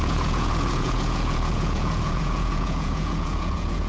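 Diesel engine of a MaK shunting locomotive running loudly close by. It is a steady low drone with a constant higher hum above it.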